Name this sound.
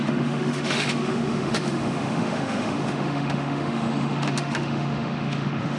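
car engine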